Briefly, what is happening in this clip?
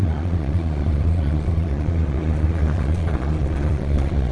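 Cabin noise of an Airbus A319 landing and rolling out along the runway with its spoilers up.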